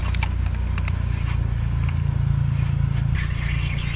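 A steady low motor hum, with a few faint clicks over it.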